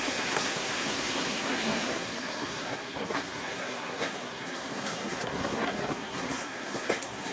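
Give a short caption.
Passenger coaches of a heritage train rolling past over the track.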